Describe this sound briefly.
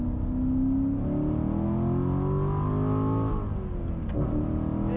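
Corvette Grand Sport's 6.2-litre naturally aspirated V8 under hard acceleration, heard inside the cabin.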